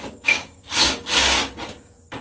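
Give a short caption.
Intermittent knocks, clatters and scrapes of exhaust pipe parts being handled and fitted, in short clusters.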